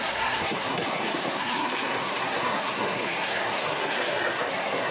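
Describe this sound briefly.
Steam locomotive Ok22-31 passing close at speed with its passenger train.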